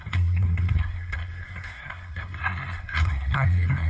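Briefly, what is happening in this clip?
Bicycle ride heard through an action camera's microphone: wind buffeting the mic and tyre and road noise, a low rumble under a steady rush.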